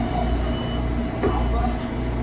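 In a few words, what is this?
train doors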